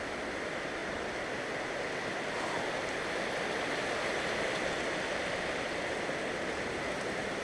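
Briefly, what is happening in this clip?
Shallow mountain creek rushing over rocks and small cascades.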